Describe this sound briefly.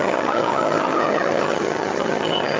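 Busy street ambience: passers-by talking.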